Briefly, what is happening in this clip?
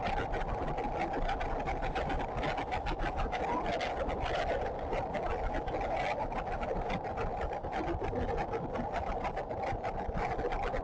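JR West 521 series electric train running on the line, heard from inside: a steady rumble of wheels on rail with a continuous hum and frequent short clicks.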